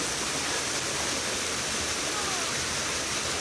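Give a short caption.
Water pouring steadily over the step of a concrete fish ladder and churning in the pool below, an even, unbroken rush.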